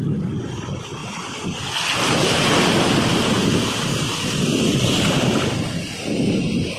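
Sea surf washing in at the shoreline, with wind buffeting the microphone as a low gusty rumble. A wave breaks close by about two seconds in, and its foamy hiss swells and carries on.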